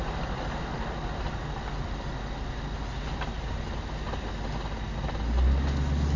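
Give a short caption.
Car engine and tyre noise heard from inside the moving car's cabin.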